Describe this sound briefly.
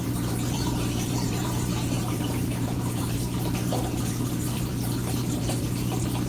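Aquarium filter running: water splashing steadily into the tank over a low, steady motor hum.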